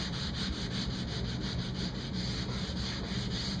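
Hand-sanding a walnut tabletop with 220-grit paper on a sanding block, in quick back-and-forth strokes at about four a second. The paper is smoothing off a dried, still-rough film of CrystaLac water-based pore filler.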